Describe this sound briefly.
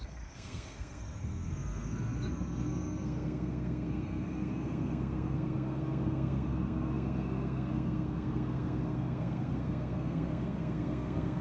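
Heavy diesel truck engines running.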